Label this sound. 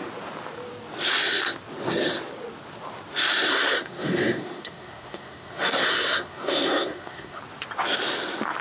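caliper slider pin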